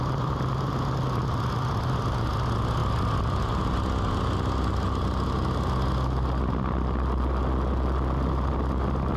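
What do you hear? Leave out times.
Stearman biplane's radial engine running steadily in flight, with rushing wind over the wing-mounted camera.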